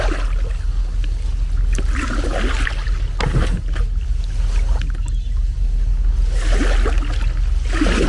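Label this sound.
kayak paddling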